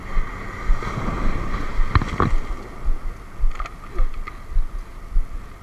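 Close handling noise at the microphone: irregular low knocks and rustling over a steady rushing background. Two sharp clicks come about two seconds in, and a few lighter ones a second and a half later.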